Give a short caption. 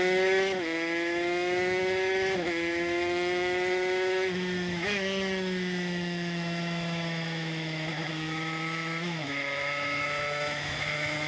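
Aprilia RS125's single-cylinder two-stroke engine, fitted with a 144cc HTM Racing kit, revving hard under acceleration.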